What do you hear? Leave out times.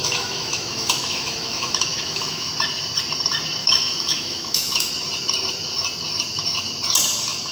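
Glass stirring rod clinking and scraping against the inside of a small glass beaker in quick, irregular taps, stirring a phenol–formaldehyde resin mixture.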